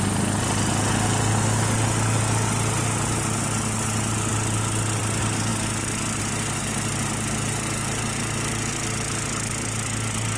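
Wolf G. Cart ride-on mower's engine running steadily under load as it mows grass, a constant low hum under a broad high hiss. The level drops suddenly near the end.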